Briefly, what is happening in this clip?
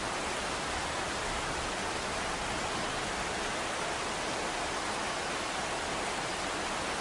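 Heavy rain with runoff water pouring off a roof: a steady, dense hiss of falling and splashing water.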